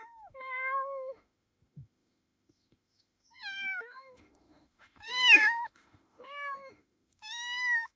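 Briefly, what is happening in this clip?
A young kitten meowing over and over in short, high-pitched cries, some wavering in pitch, with pauses between them.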